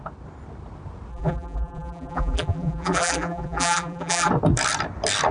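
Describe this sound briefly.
Hand ratchet with a 7/16 socket clicking as it lightly tightens the bolts of a boat seat suspension's slider plates.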